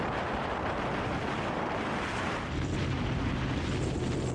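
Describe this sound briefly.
A speedboat running fast, its motor's drone largely buried under loud wind buffeting the microphone.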